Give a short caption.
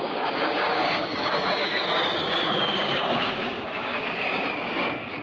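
A-10 Thunderbolt II jet with its twin TF34 turbofan engines flying past.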